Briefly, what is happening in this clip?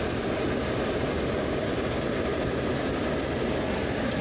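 Automatic car wash water jets spraying against a car's windshield and body, heard from inside the car as a steady, muffled rushing noise.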